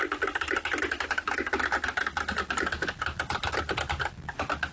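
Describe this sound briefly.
Steady fast typing on a WASD V3 mechanical keyboard in a heavy CNC aluminum case with thick PBT keycaps: a dense run of keystroke clacks, broken by a few short pauses.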